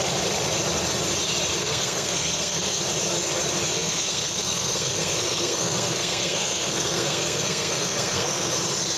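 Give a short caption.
Light single-engine turbine helicopter running on the pad at ground idle with its rotor turning: a steady high turbine whine over a constant rush of rotor and exhaust noise.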